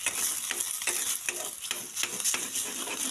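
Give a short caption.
Eggs frying in hot oil in a metal pan, sizzling.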